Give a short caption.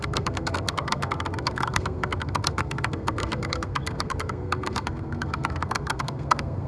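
Fast, continuous typing on a stock, unmodded FL Esports FL100 mechanical keyboard with Ice Pink linear switches and PBT Cherry-profile keycaps: a dense stream of key clacks, recorded through a phone's microphone.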